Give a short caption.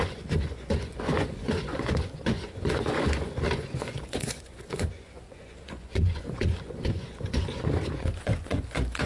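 Long-handled digging tool striking and scraping hard-packed earth, stroke after stroke, with soil falling.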